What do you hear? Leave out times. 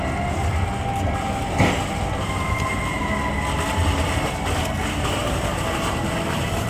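Tokyu Setagaya Line tram, a 300 series car, running slowly along the rails.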